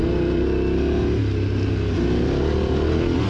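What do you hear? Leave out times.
Motorcycle engine running under changing throttle, its pitch rising and falling continuously, over a heavy low rumble.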